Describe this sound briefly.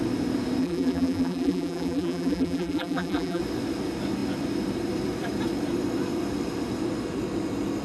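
Steady cabin hum inside an Airbus A220-300 taxiing after landing, from its Pratt & Whitney PW1500G geared turbofans at taxi power and the cabin air system.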